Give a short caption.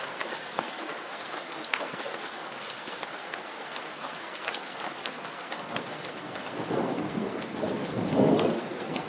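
Heavy downpour: a steady hiss with many sharp drop ticks as rain falls on and through a roof of gapped wooden slats.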